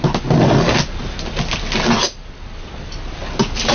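Utility knife slitting the packing tape on a cardboard box, with cardboard scraping and rustling in short bursts and a few sharp clicks and knocks near the end as the flaps are handled.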